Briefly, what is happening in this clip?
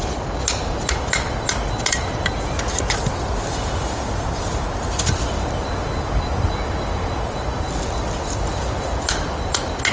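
Batoning with a Mora Outdoor 2000 knife: its spine is struck to drive the blade down through a standing stick of wood.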